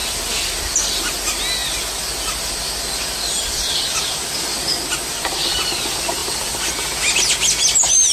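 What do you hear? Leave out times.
Golden-chevroned tanager singing: scattered high, arching notes.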